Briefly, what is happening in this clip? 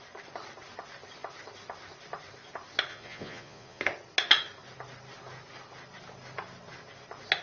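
Wooden rolling pin rolling out paratha dough, giving scattered sharp knocks and clacks in small clusters.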